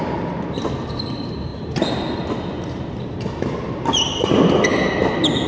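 Badminton rackets hitting a shuttlecock with short sharp pops, and court shoes squeaking on the floor. The hits and squeaks come thick from about three and a half seconds in, as a rally gets going.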